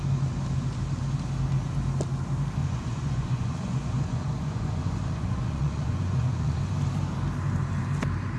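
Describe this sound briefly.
A car's engine and road noise heard from inside the cabin while driving.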